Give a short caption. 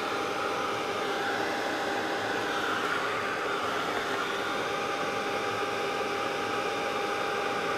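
Handheld craft heat tool running with a steady blowing hiss and a constant motor hum, heating gold embossing powder on the stamped images.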